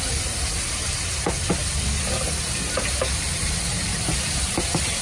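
Metal tongs clicking against a plastic tub while chicken pieces are tossed in breading flour: three pairs of short clicks over a steady low rumble.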